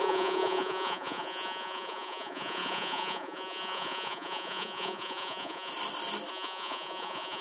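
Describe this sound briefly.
A turning tool cutting a spinning wood-and-epoxy-resin blank on a wood lathe: a steady hissing, rasping shear as long shavings peel off.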